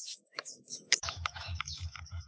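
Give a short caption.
Small clicks and cracks of parts being handled.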